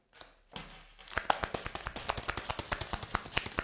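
Tarot cards being shuffled in the hands and laid down on a table: a quick run of small sharp clicks and slaps that starts about a second in.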